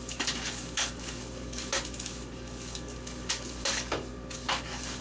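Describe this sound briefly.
A utensil scraping and clinking against a large pan at irregular intervals as popcorn is stirred into hot Jell-O sugar syrup, over a steady low hum.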